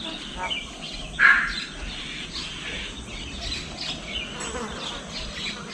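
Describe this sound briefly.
Mynas at a feeding table giving scattered short chattering calls and chirps, with wing flaps and a few sharp knocks as birds land and take off.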